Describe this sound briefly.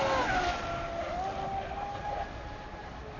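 Radio-controlled hydroplane's Leopard brushless electric motor on a 4S LiPo pack, whining at speed.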